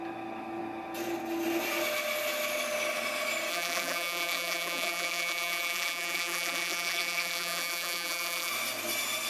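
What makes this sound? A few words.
bandsaw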